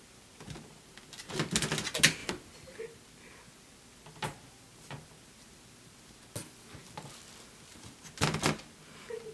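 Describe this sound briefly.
A puppy and a cat tussling among plastic bags.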